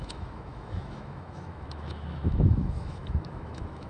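Low outdoor background rumble, with a brief low thump about two and a half seconds in and a few faint light clicks.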